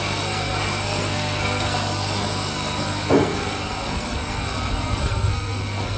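An engine running steadily, a constant low drone with a buzzing hum.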